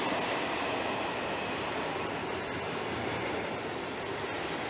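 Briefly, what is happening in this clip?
Two DSB MZ-class diesel-electric locomotives with EMD two-stroke engines pass close by, hauling a freight train.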